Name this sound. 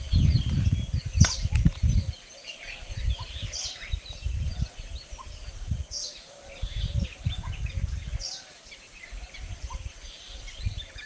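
bird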